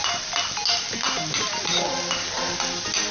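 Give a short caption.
Chopped onions tipped into hot oil in an iron kadai, sizzling with a steady hiss and sharp, irregular pops and crackles.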